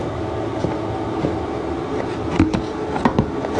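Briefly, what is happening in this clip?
Plastic rear fender clicking and knocking against a steel motorcycle subframe as it is pushed into place for a test fit.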